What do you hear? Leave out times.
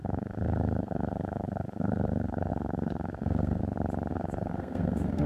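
A domestic cat purring close to the microphone.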